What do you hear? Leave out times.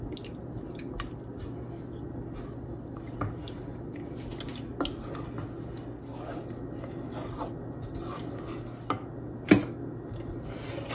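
Kitchen handling sounds.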